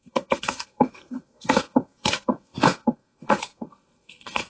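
Chef's knife chopping an onion on a wooden cutting board: a string of irregular chops, about two or three a second.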